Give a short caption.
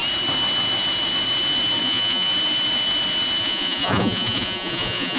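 Cordless drill boring through the sheet-metal trunk lid of a 1973 Plymouth Road Runner. It gives a long run of steady whine that climbs in pitch as it spins up.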